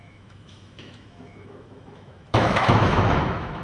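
A sudden loud burst of noise about two and a half seconds in, dying away over about a second and a half.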